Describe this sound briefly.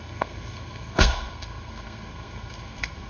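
An axe splitting firewood.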